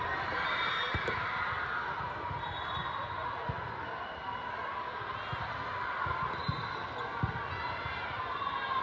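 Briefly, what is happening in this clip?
Indoor volleyball gym: volleyballs being hit and bouncing on the court with repeated knocks, over chatter and calls from players and spectators, echoing in a large hall.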